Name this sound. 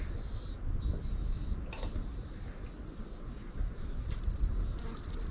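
insects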